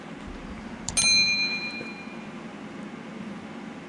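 A single bright metallic ding, like a small bell, about a second in, ringing out with a few clear high tones and fading within a second and a half.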